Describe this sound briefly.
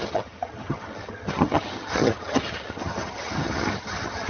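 Upholstered foam dinette cushions being lifted, set down and pushed into place to form a bed: a run of irregular soft thumps and fabric rustling.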